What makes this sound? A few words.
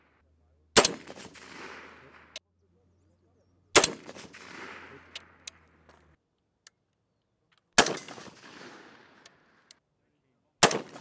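rifle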